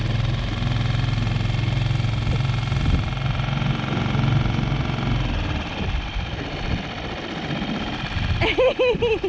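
Small outboard motor on an inflatable dinghy running steadily under way, showing the motor works. Its steady drone weakens about four and a half seconds in, and a voice comes in near the end.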